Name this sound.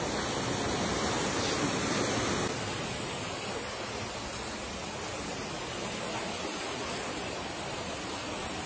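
river water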